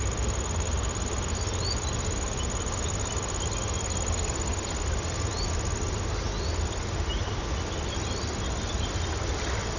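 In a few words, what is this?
insects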